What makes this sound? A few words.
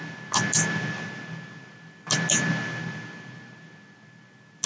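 computer mouse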